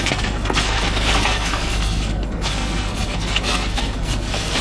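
Rummaging: dense rustling and crackling with many small clicks as things are handled and moved about, over a steady low hum inside a car cabin.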